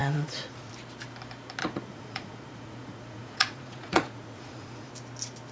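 A few small sharp clicks and taps, the loudest two about three and three and a half seconds in, from hands handling lace and craft materials on a tabletop.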